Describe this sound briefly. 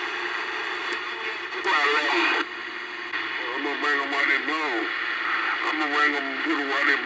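Vintage EF Johnson Messenger 123 CB radio receiving on its speaker.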